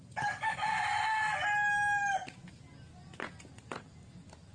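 A rooster crowing once: a call of about two seconds that starts in short broken notes and ends in one long held note. Two sharp clicks follow a little later.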